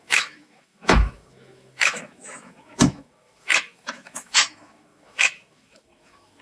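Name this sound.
household handling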